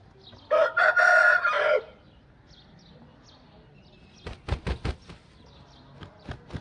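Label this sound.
rooster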